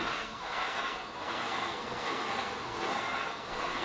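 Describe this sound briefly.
A level-crossing warning bell rings steadily.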